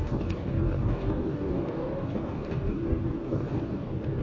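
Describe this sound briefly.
Steady in-cabin road noise of a moving diesel car: a low rumble of tyres and engine, with a few faint ticks or rattles.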